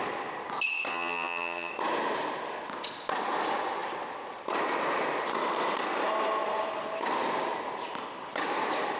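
Tennis balls struck by a racket and bouncing on an indoor hard court, sharp hits a second or few apart with a long hall echo after each. A high steady squeal lasts about a second, starting half a second in.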